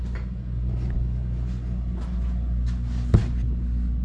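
Steady low hum with light rustling and one sharp click a little over three seconds in.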